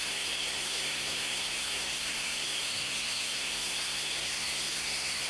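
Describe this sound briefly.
Blade 180 QX quadcopter's four motors and propellers whining steadily, very loud and close as heard by the aircraft's own onboard camera, the pitch shifting a little now and then as it flies.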